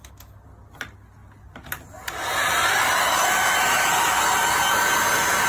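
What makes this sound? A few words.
heat gun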